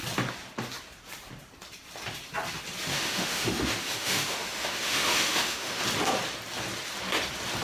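Cardboard box flaps being opened and handled, with plastic wrapping rustling as the packed air fryer is lifted from the box, and scattered knocks and clicks of cardboard; the rustle is loudest in the middle, and a sharp knock comes at the very end.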